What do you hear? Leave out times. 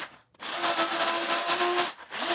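Electric chainsaw running and cutting into the wood of a fig trunk, its pitch wavering and dipping as the chain bites. It stops dead and starts again several times as the trigger is let go and pulled.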